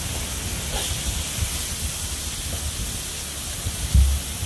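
Marinated chicken fajita strips frying on an electric griddle: a steady sizzle, while a wooden spatula spreads the meat. A short low thump about four seconds in.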